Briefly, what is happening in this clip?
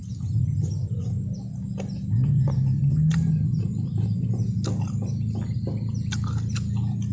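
Chewing a mouthful of fried chicken liver and gizzard from a skewer: many small clicking mouth sounds scattered through. Underneath runs a low steady hum.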